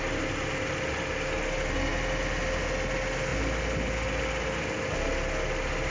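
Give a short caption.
Engine of an Ajax Fiori Argo 4000 self-loading concrete mixer running steadily as the machine drives along the road, heard from inside the cab, with a steady whine over a low rumble.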